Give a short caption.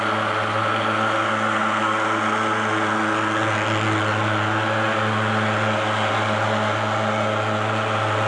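Portable thermal fogging machine's pulse-jet engine running while it puts out insecticide fog: a loud, steady, unchanging drone.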